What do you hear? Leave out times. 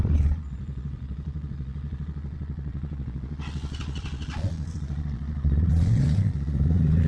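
Motorcycle engine running steadily at idle, with a few short louder bursts.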